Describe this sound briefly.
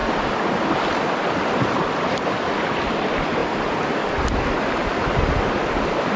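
Shallow mountain-stream rapids rushing steadily over rocks.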